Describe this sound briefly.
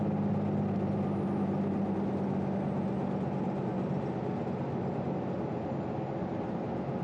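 Inside a 2012 Gillig BRT hybrid bus cruising at freeway speed: the steady drone of its Cummins ISB6.7 diesel and Allison hybrid drive mixed with tyre and road noise.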